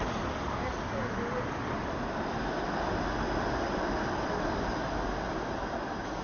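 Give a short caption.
City street traffic noise, with a streetcar passing and faint voices.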